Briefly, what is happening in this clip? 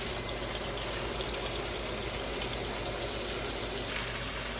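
Sliced pork and aromatics sizzling steadily in hot oil in a wok as they are stir-fried.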